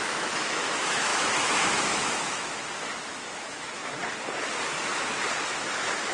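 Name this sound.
surf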